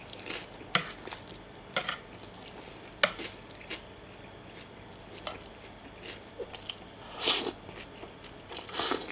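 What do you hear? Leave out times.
Close-up eating sounds: a person chewing fried instant noodles, with crunchy bites of raw cucumber and irregular wet smacks and clicks.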